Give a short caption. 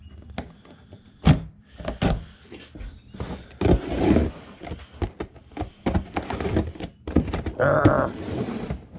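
Cardboard shipping box being handled and torn open by hand: scattered thunks and clicks with short bursts of rustling and tearing.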